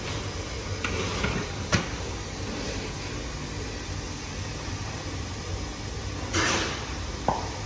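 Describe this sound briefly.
Bench work on a bare aluminium cylinder head.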